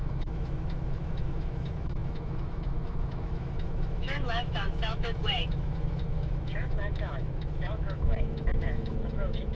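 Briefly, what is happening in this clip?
Semi-truck diesel engine running under way, heard inside the cab as a steady deep drone.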